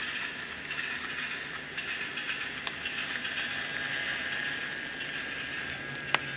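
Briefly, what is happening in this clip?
Wooden toy train rolling along its track: a steady, hissing whir, broken by two sharp clicks.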